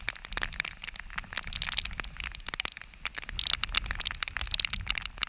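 Rain and spray striking a small action camera's housing in many rapid, irregular sharp ticks, over a steady low rumble of storm wind on the microphone.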